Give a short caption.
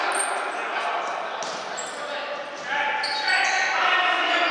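Players' voices shouting and calling across a reverberant sports hall during a futsal match, with sharp knocks of the ball being kicked and bouncing on the wooden floor.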